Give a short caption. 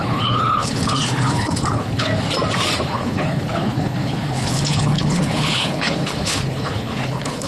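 Water pouring from a plastic jug into clay water bowls, splashing and dripping, with a few faint fowl calls.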